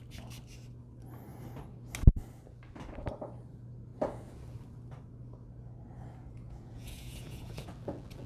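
Handling noise from a phone being fitted and adjusted in a plastic clamp mount on a selfie stick: scattered rustles and small clicks, with one sharp click about two seconds in and another near the middle, over a faint steady hum.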